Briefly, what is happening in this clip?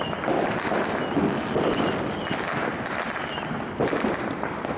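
Fireworks going off in quick succession: a dense, continuous run of bangs and crackling.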